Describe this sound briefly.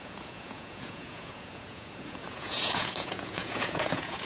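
Folded paper instruction leaflet being unfolded and handled: paper rustling and crinkling with sharp crackles.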